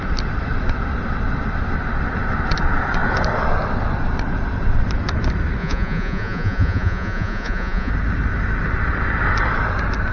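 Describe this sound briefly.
Traffic and road noise heard from a moving bicycle.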